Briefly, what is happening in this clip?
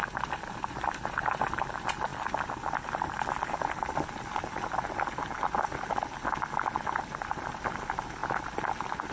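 Chicken gravy boiling hard in a metal pot: a dense, continuous crackle of small bubbles popping.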